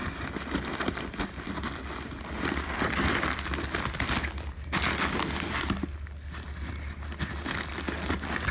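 Plastic poly-mailer bag crinkling and rustling as it is handled and cut open with scissors, in irregular spells with scattered clicks, loudest in the middle.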